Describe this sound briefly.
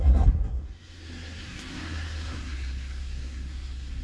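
Vehicle driving on a dirt road, engine and tyre rumble.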